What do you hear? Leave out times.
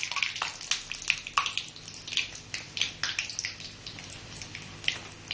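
Rava puri deep-frying in hot oil in a kadai: a steady sizzle with dense crackling that gets busier in spells while a slotted spatula presses and turns the puri.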